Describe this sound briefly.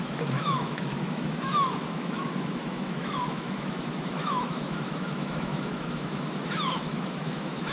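An animal calling over and over.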